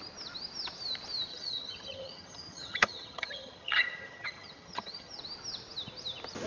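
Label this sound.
bird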